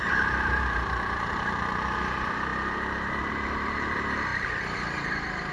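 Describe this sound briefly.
Racing go-kart heard on board at speed, its motor whine rising and falling as it accelerates and slows through the corners.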